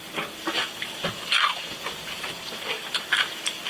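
Close-up chewing of a very crunchy deep-fried fish and corn fritter (a fish hush puppy): a run of short, crisp crackling crunches, with one louder crunch about one and a half seconds in.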